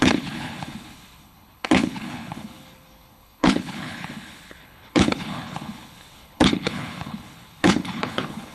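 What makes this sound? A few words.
firework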